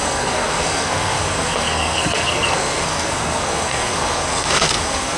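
Steady hiss of a canister backpacking stove burner under a pot. About two seconds in there is a quick run of about six high chirps, and near the end there are two sharp clicks.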